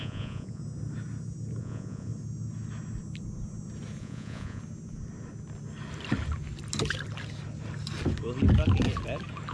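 Water sloshing and splashing against a kayak hull as a striped bass is held in the water and let go, with a run of splashes in the second half, loudest about eight and a half seconds in.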